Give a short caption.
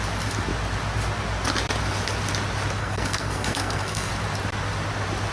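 Plastic bag rustling and faint crackles as dry beaten rice flakes (aval) are taken out by hand and dropped into a bowl, over a low steady hum.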